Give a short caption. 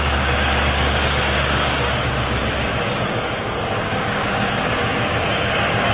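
An electric locomotive rolls past close by with rail noise and a thin high wheel squeal. After an abrupt cut, the R157 diesel-electric locomotive's engine drones low and steady as it hauls freight wagons toward and past, the rumble of wheels on rail growing as it nears.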